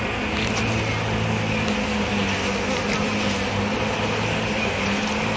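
Steady buzzing hum of a honeybee swarm clustered in a wooden nuc box.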